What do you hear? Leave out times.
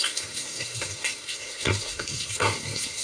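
Plastic screw cap being twisted open on a carton of almond milk: a few sharp separate clicks.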